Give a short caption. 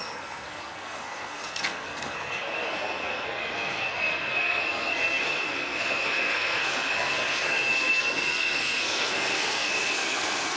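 A twin-engine jet airliner landing, passing low overhead on final approach. The engines' high fan whine holds steady as the jet closes in.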